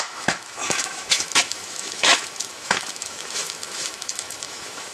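Wood burning in an open fire pit, popping and cracking: about half a dozen sharp cracks in the first three seconds, with fainter crackling between.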